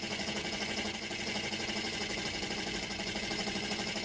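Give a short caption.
Small home-built rotary-valve model steam engine (13.5 mm bore and stroke) running steadily on compressed air: a fast, even clatter of exhaust puffs and knocking parts, described as clunky. The thin, light metal plate it sits on vibrates with it and adds to the noise.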